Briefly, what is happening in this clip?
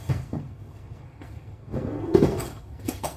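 A series of separate knocks and clatters of household things being handled and moved about, like a cupboard or drawer being opened and shut.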